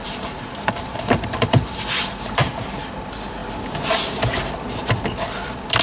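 2008 Nissan Pathfinder's plastic steering-column covers being handled and pressed together by hand: scattered light clicks and knocks with short rubbing scrapes of plastic as the halves are seated and clipped.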